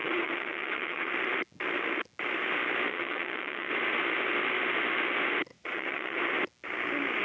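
AM radio receiver giving out loud, steady static hiss between stations on the medium-wave band at night. Four times the sound drops out for a moment, about a second apart and then a few seconds apart, as the set is tuned up the band.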